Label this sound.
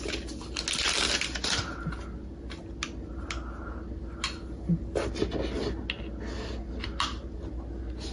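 paper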